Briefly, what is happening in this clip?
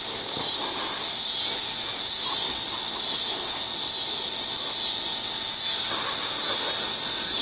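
Steady, high-pitched insect chorus filling the air.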